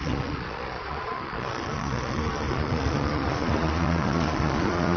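Heavy diesel truck engines running over road noise, from a moving vehicle on a hill road. The sound slowly grows louder as a multi-axle lorry rounds the hairpin and passes close by.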